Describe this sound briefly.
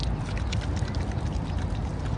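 Tap water running steadily from a faucet into a ceramic washbasin while hands are washed under the stream.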